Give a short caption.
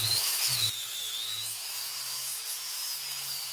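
Electric angle grinder running with a steady high whine, grinding the face of a wood slice smooth.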